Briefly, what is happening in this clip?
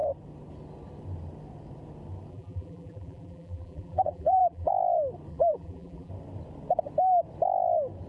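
Spotted dove cooing in the stuttering 'gagap' style.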